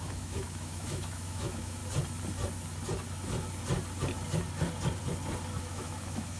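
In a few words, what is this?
steam locomotive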